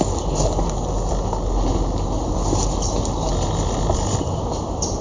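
Tits giving short, very high, thin calls several times, over faint rustling and pattering in dry leaf litter. A single sharp tick stands out a little under three seconds in.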